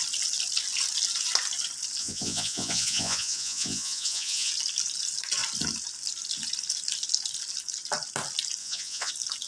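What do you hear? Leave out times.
Slices of Spam frying in hot oil in a frying pan: a steady sizzle with fine crackling and popping.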